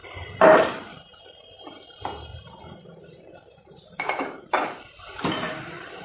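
Stainless-steel tea strainer and saucepan clinking and knocking against a mug and the countertop while chai is strained. There is one sharp knock about half a second in, a light tap a little later, and then a quick run of clinks about three and a half to five and a half seconds in.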